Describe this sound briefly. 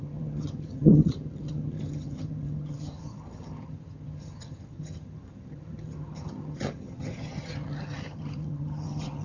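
Damp paper towel being handled and unfolded, with soft paper rustling and crinkling.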